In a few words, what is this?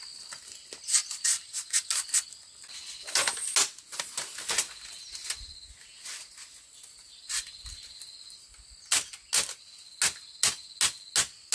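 tool strikes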